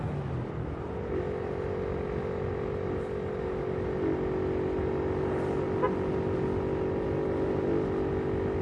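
Small motorcycle engine running at a steady cruising speed under road noise. Its pitch rises slightly about a second in, then holds steady.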